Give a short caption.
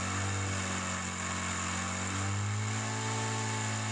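CD70-type 70cc single-cylinder four-stroke motorcycle engine running close up.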